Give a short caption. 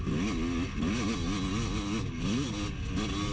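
Honda CR250 two-stroke dirt bike engine ridden hard, its revs repeatedly rising and falling.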